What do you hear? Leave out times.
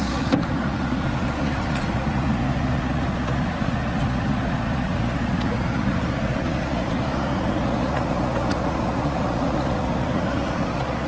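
Steady vehicle rumble, strongest in the low end.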